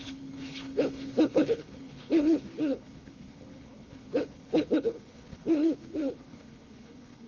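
Owl hooting: a series of short pitched hoots in bunches of one to three, several bunches spread over a few seconds.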